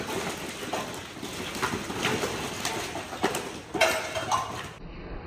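Irregular sharp knocks and thuds over a noisy background. About four and a half seconds in they stop, and a duller, steady low rumble takes over.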